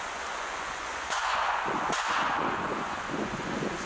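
Two sharp gunshot cracks, under a second apart, in field combat audio, followed by a steady rushing noise.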